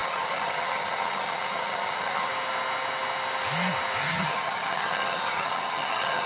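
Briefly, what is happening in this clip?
Hand-held electric dryer blowing steadily on the canvas, a constant hiss with a steady motor whine, drying fresh acrylic paint.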